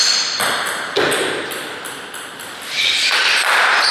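Table tennis ball hits: a few sharp clicks with a bright, ringing ping. The loudest ringing is at the very start, two lighter clicks follow within the first second and a half, and a further cluster of hits comes near the end.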